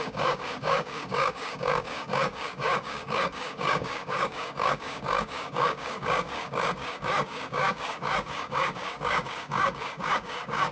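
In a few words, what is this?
saw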